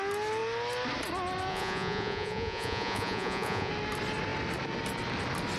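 Sport motorcycle engine at full throttle, its pitch climbing steadily through the gears, with quick upshifts about a second in and again about three seconds in. The engine sound cuts off suddenly near the end.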